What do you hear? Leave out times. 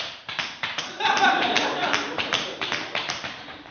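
Tap shoes striking a wooden stage floor.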